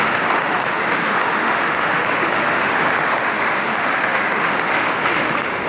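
Audience applauding in a hall, a dense steady patter of many handclaps that eases off slightly near the end.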